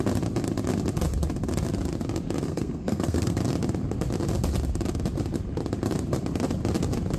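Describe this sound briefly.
Aerial fireworks shells bursting in a dense, unbroken barrage: rapid overlapping bangs merge into a continuous low rumble, with sharper cracks on top.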